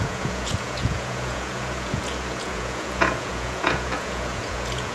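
Mouth sounds of someone eating a banana off a plate without using her hands: a few soft bites and smacks, two clearer ones about three and four seconds in, over a steady low hum.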